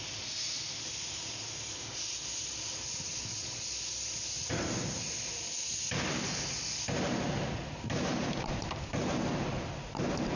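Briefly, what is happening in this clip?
Hands working on a car engine's thermostat housing.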